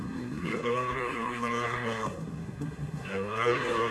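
Cattle bawling: two long, wavering calls, the first about half a second in and the second starting about three seconds in.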